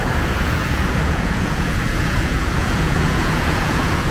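Steady traffic noise from a busy, wet multi-lane road, with cars, a bus and motorbikes passing.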